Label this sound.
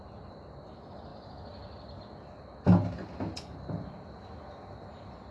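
mug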